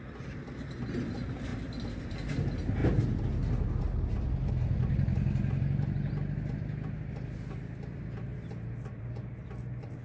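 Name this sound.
vehicle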